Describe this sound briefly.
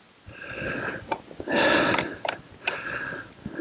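A man breathing hard in several long breaths.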